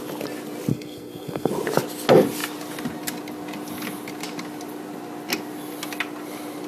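Handling noise as plastic airline tubing and small plastic and glass bottles are moved about, with light clicks and rustles and one sharp knock about two seconds in. A faint steady hum runs underneath.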